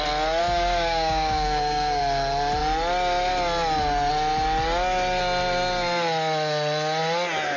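Chainsaw revving up and cutting through a felled coconut palm trunk, its engine held at high speed with slight dips in pitch under load, then dropping back down near the end.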